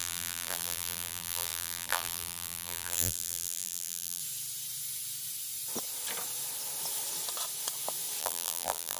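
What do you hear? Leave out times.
Chopped vegetables frying in hot oil in a steel pot: a steady sizzle, broken by the clicks and scrapes of a wooden spatula stirring.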